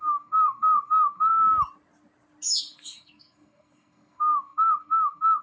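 A clear whistled phrase of five short notes and then a longer held note, given twice a few seconds apart, with a few brief high chirps between.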